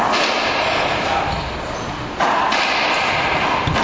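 Racquetball thumps echoing off the walls of an enclosed court, over a steady noisy background. The loudest hit comes a little past halfway, with a low thud near the end.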